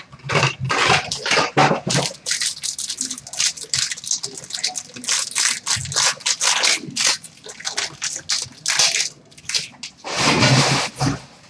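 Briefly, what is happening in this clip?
Trading-card box and packs torn open by hand: a quick run of crinkling, crackling and ripping of wrapper and cardboard, with a few longer tears.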